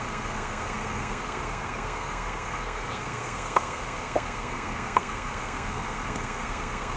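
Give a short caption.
Large diesel bus engine idling steadily with a constant hum and whine.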